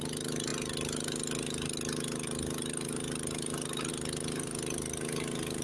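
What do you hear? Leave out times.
Engine of a nearly 40-year-old Honda HS80 tracked snowblower running steadily under load while throwing snow, with a hiss above the engine hum.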